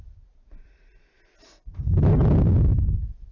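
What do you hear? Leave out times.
Hard breathing from exercise, blowing straight into a head-worn microphone.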